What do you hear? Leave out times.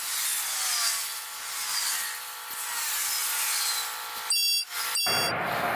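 Freight train wheels squealing and screeching against the rails as the train creeps over badly maintained track, a run of repeated falling squeals over a steady hiss.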